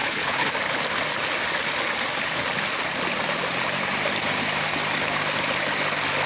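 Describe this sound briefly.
Water running steadily through an irrigation channel in the rice paddies, an even rushing with no breaks.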